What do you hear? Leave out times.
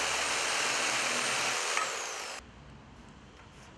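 Cordless reciprocating saw cutting through a hardwood pallet timber.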